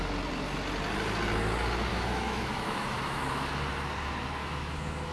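A road vehicle's engine running steadily, with a swell of noise about one and a half seconds in.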